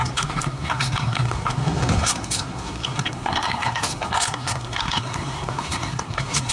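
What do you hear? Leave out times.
Socket ratchet clicking in quick runs, a few bursts with pauses between, as the oil pan bolts are driven in.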